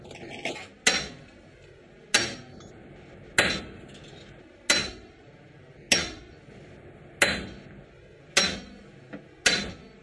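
A hammer striking a Subaru WRX axle shaft about nine times at an even pace, roughly one blow every second and a quarter, each a sharp metallic smack with a brief ring. It is driving the chamfered axle stub into the rear differential.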